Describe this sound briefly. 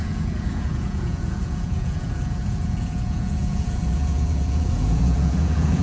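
Gen V L83 5.3-litre V8 in a 1972 Mazda RX-2, heard from inside the cabin, pulling hard down a drag strip at full throttle.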